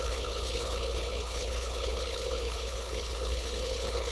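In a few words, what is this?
rock tumbler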